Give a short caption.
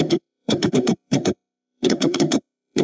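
Computer keyboard being typed on: quick runs of keystroke clicks, broken by short gaps of complete silence.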